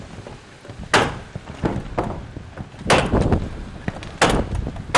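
About seven sharp, irregularly spaced bangs from work on the wooden roof cladding, over gusty wind buffeting the microphone.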